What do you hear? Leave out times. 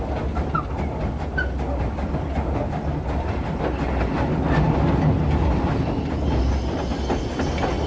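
Two-foot-gauge Orenstein & Koppel steam locomotive under way, heard from its footplate: a steady rumble with a busy rattle and clatter of wheels and running gear on the track.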